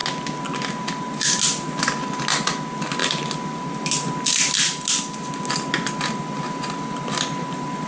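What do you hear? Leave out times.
Raw lobster claws being cracked open with a metal shellfish cracker: irregular sharp cracks and clicks of shell and metal tool.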